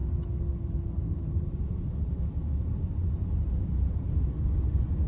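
Steady low rumble of engine and road noise inside a moving car's cabin, with a faint steady hum briefly near the start.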